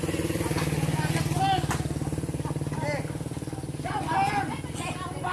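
A small motorcycle engine running close by, swelling to its loudest about a second or two in and then easing off, with several people shouting short calls over it, more of them near the end.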